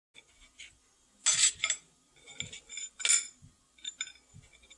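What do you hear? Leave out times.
Dishes and cutlery clinking and knocking as they are handled on a table: a few separate light knocks.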